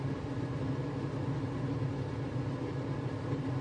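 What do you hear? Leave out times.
Flour-coated chicken pieces frying in shallow oil in a wok, under a steady low mechanical hum.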